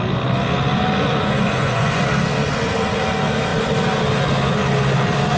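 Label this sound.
tractor engine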